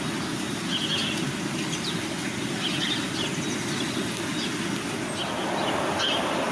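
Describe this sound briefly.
Nature ambience.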